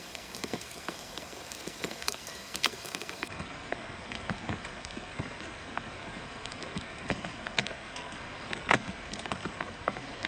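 Hail falling steadily: a continuous hiss dotted with many sharp ticks of hailstones striking, a few of them louder than the rest.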